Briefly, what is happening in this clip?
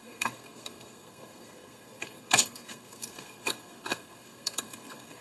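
Scattered small clicks and taps of wires being pushed into an LED controller's screw terminals and a precision screwdriver working the terminal screws.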